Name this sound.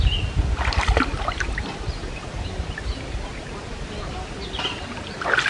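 water splash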